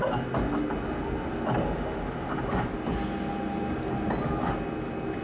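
Office multifunction colour copier scanning an original on its glass: the scanner mechanism runs with a faint steady whir, broken by a handful of short clicks and knocks.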